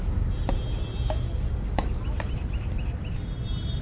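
Badminton rally: rackets striking a shuttlecock, about five sharp hits spaced half a second to a second apart, over a steady low outdoor rumble.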